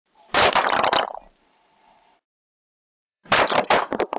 Sound effects > Natural elements and explosions
rock impact sounds distorted 01032026
sounds of rock stone destoryed sounds or impact sounds. I used audaciity with distortion effects applied.